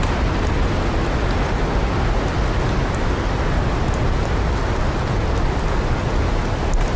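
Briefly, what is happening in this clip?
Steady rainfall, an even hiss of countless drops.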